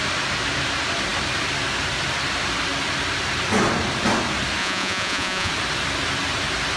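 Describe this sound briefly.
Steady loud industrial roar of a furnace loading station.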